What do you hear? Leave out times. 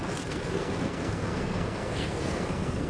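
Fishing boat's engine running steadily with a low hum, under a constant wash of wind and water noise.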